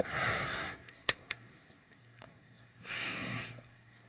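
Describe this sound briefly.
Small clicks and taps of the Xoss G bike computer's plastic case and red mount insert being handled and pressed into place.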